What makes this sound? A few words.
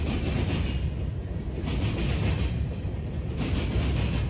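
freight train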